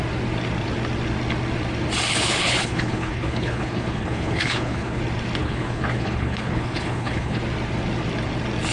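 Aerosol can of whipped cream spraying in two short hisses, about two seconds in and again near the end, between faint clicks of strawberries being chewed, over a steady low hum.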